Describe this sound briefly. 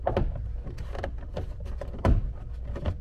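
Irregular clicks, knocks and light clatter of hand tools and loose parts while a Jeep Wrangler TJ dashboard is taken apart, over a steady low hum.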